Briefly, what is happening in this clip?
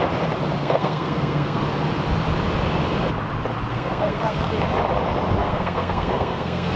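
Pickup truck engine running under load as it pulls a heavy bus off a trailer.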